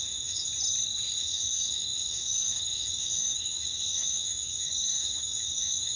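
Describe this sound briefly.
Night chorus of crickets and other insects: two steady shrill trills, one higher than the other, with faint pulsing chirps underneath.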